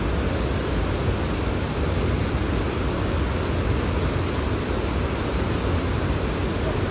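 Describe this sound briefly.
Torrent of muddy floodwater released by a water burst at a hydroelectric project, rushing down a hillside in a steady, unbroken rush of noise.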